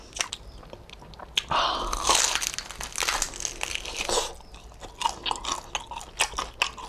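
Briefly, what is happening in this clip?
Close-up chewing and crunching of crispy deep-fried pork belly (lechon kawali): a steady run of sharp crackly crunches between bites.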